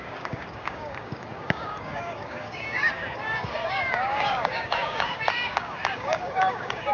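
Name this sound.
shouting voices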